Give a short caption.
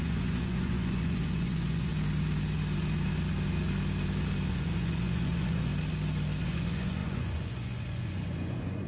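Wood-Mizer LT15 portable band sawmill running, its engine under steady load with a high hiss as the band blade cuts ash lumber.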